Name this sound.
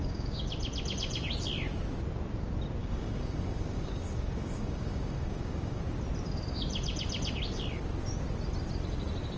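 songbird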